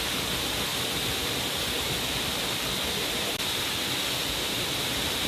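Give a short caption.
Waterfall pouring from a rock ledge onto rocks and into a shallow pool: a steady, unbroken rush of falling water.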